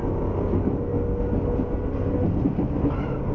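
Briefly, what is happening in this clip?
Running sound of a JR West 201 series thyristor-chopper electric train heard from inside its motor car: the traction motor and gear whine climbs steadily in pitch as the train accelerates, over a heavy wheel rumble with occasional sharp clicks.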